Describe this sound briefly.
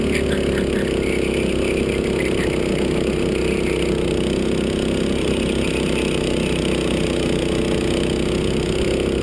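Go-kart engine running flat out on a lap, heard from on board.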